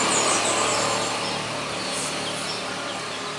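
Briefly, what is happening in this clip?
Outdoor ambience of steady noise with a low hum that slowly fades.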